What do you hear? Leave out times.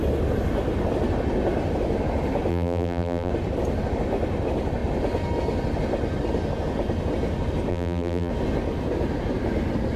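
Express passenger train, an electric locomotive hauling coaches, passing close at speed.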